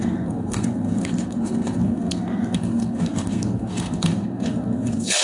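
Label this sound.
masking tape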